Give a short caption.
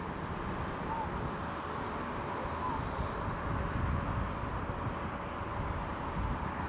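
Distant jet engine noise from an Airbus A350-941's Rolls-Royce Trent XWB engines at low thrust as the airliner rolls on the ground.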